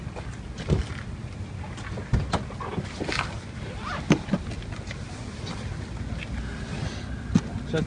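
Handling noise from a handheld camera carried on the move: clothing rustle and footsteps with a series of sharp knocks and clicks, the loudest about four seconds in and again near the end.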